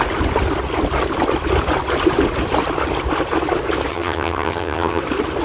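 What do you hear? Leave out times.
Water lapping and splashing steadily against the hull of a slow-moving electric boat, with no motor noise standing out.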